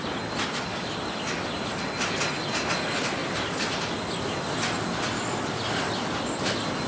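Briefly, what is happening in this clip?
Moscow monorail train running along its elevated beam overhead: a steady rolling noise.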